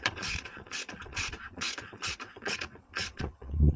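Ratchet wrench clicking in quick back-and-forth strokes while tightening a 13 mm nut onto the battery isolator's terminal stud, with a few louder dull knocks near the end.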